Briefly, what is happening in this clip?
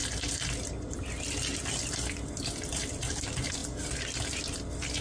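A wire whisk stirring a thick, wet mix of carrot purée, sugar and egg yolks in a glass bowl. It makes faint wet squishing, with light, irregular clicks of the wires against the glass.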